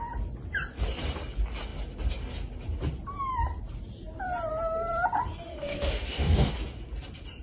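Puppy whining and whimpering in a wire crate: several short wavering cries, the longest held about a second near the middle, over rustling and knocking noise.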